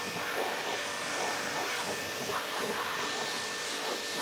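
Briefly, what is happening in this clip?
BTALI BT 1100 electric pressure washer blasting a high-pressure water jet against a car's muddy lower door panels: a steady hiss of water spattering on the bodywork, with a faint steady whine from the machine underneath.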